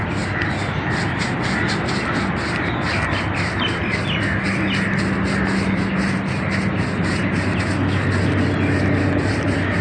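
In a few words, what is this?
paintbrush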